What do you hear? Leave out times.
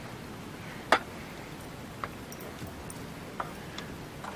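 Spoon clicking and tapping against the inside of a metal canteen cup while pasta is stirred.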